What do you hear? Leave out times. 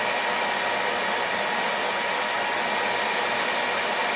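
Metal lathe running at a steady speed, turning a workpiece against a carbide-insert turning tool: an even whir with a steady high whine on top.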